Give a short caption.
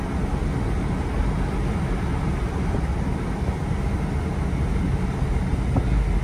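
Steady in-cabin rumble of a Jeep Wrangler JL driving along, with engine and tyre noise.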